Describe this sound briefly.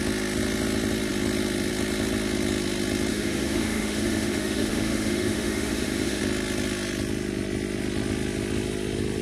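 Petrol brush cutter (grass trimmer) engine running at a steady high speed while its nylon-line head cuts grass.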